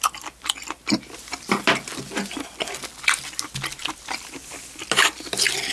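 Close-miked chewing of stir-fried octopus: irregular wet mouth smacks and crunches, with one sharp click about three seconds in.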